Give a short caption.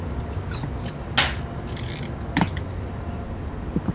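Luggage being picked up and handled: a few separate sharp clicks and knocks.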